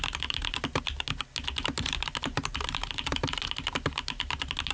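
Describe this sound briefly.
Continuous fast typing on a Dreadnought custom mechanical keyboard fitted with lubed Everglide Aqua King linear switches: a dense, even stream of key clacks, broken by a few short pauses.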